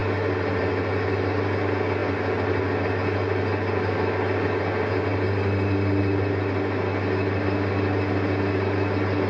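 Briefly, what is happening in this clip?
Colchester Triumph 2000 lathe turning a long, slender shaft under a heavier cut: a steady motor and spindle hum with the tool cutting and a vibration running through the work. The sign of chatter, as the unsupported shaft flexes while metal comes off.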